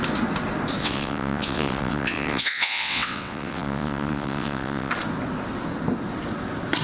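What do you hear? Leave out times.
A person eating a persimmon and handling a drink: irregular clicks, knocks and mouth noises over a steady low hum.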